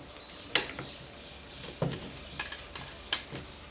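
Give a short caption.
Hands untying the twine on a burlap jute sack and opening it: rough fabric rustling and scraping, with scattered light knocks and clinks of the stainless-steel pieces inside.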